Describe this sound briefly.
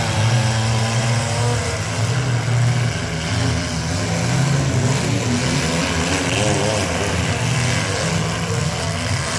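Several mid-size demolition derby cars' engines running and revving hard together, their pitch rising and falling as the drivers accelerate and back off.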